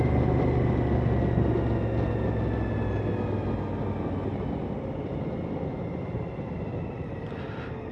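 Motorcycle with an aftermarket Delkevic exhaust riding along, the engine note and level slowly falling, with wind and road noise.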